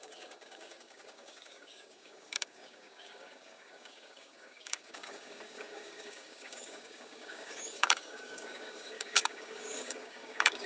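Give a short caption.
Gloved hands handling welding cables and clamps.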